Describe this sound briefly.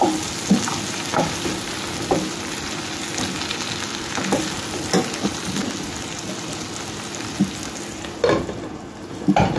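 Chicken, tomatoes and sweet peppers sizzling steadily in a frying pan, with a wooden spoon stirring and knocking against the pan now and then.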